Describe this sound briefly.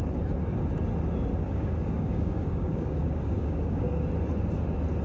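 Steady cabin noise of an Airbus A320 heard from a window seat: an even, loud low drone of the engines and airflow that holds level with no spool-up or change.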